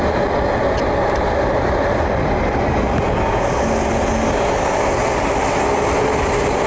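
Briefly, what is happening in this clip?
Kawasaki C151 metro train heard from inside the passenger car while running in tunnel: a loud, steady rumble of wheels and motors.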